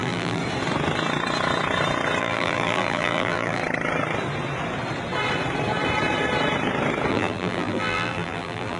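Busy street traffic: motorcycle engines running in a dense, steady din, with horns honking in short blasts in the second half.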